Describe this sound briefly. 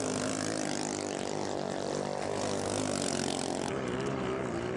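Several racing ketinting longtail boats' small 6–7 hp engines running flat out together, their pitch wavering and shifting as the boats pass and change speed.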